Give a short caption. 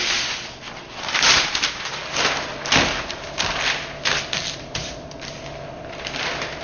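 Butcher paper being pulled off a roll dispenser and handled on a counter.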